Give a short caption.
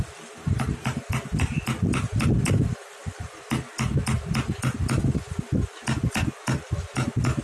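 Wood-carving chisel being struck to cut into carved wood.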